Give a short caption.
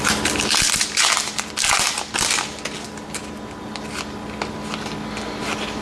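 Hands flipping and sliding trading cards through a stack, with the crinkle of a foil card-pack wrapper, in irregular spells of rustling and clicks. A faint steady hum runs underneath.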